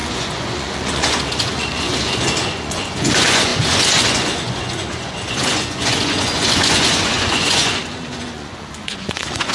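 Inside a Scania N94UB single-decker bus slowing toward a stop: engine and road noise with several bursts of hissing about a second long, and a run of rattling clicks near the end.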